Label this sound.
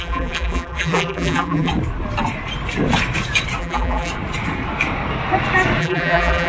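level crossing barrier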